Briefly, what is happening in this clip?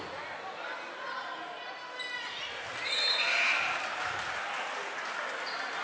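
Basketball bouncing on a hardwood gym floor at the free-throw line, over the chatter of a crowd in a large, echoing gym.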